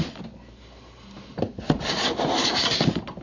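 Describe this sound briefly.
Hand plane taking two long strokes along a softwood 2x6 board, flattening it and planing off the rounded edges.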